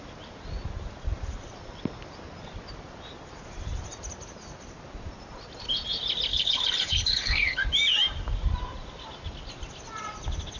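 Small songbirds singing in a spring garden. A louder run of rapid, high trilling notes comes about five and a half seconds in, with fainter high trills before and after. Intermittent low wind rumble on the microphone runs underneath.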